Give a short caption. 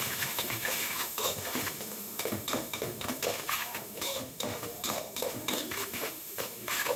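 A spoon stirring and scraping chopped onion, garlic and bell pepper frying in oil in an aluminium pot, knocking against the pot over a steady sizzle.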